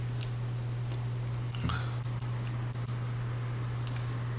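Computer mouse clicks: a few single clicks, then two quick pairs of clicks in the middle, over a steady low electrical hum.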